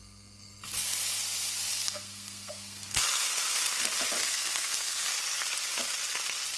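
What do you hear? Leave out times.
A knife knocking, chopping and scraping on a plastic cutting board, with leaves being handled between strokes.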